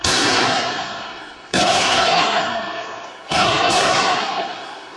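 Boxing gloves hitting focus mitts, four hard single punches about every second and a half, each smack followed by a long echo off the hall.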